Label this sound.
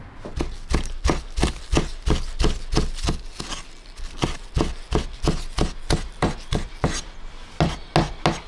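knife chopping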